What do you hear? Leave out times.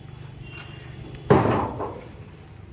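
Steel shipping-container cargo door being unlatched and opened.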